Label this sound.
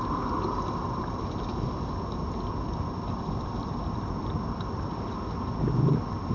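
fox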